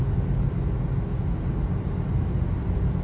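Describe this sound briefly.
Steady low rumble of a car driving at motorway speed, tyre and engine noise heard inside the cabin.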